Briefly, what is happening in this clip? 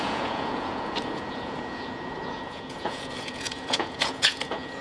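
Knife cutting into a tuna head on a wooden board.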